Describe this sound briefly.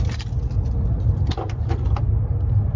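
Clicks, knocks and rattles of a plastic tote bag, purse and keys being handled at an open car door, over a steady low rumble.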